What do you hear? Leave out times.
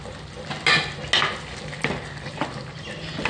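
A spoon stirring fried egg pieces into three-quarters-cooked biryani rice in a steel pot, with a few sharp clinks of the spoon against the pot over the steady sound of the simmering rice.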